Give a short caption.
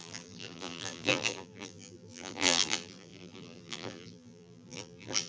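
Toy train cars rolling along wooden track, their wheels giving irregular clicks and clacks, with several louder clacks scattered through.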